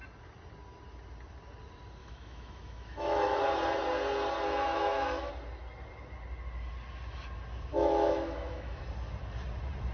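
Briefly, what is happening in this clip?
Air horn of the Norfolk Southern ES44DC diesel locomotive, blowing the grade-crossing signal as the train approaches: long, long, short, long.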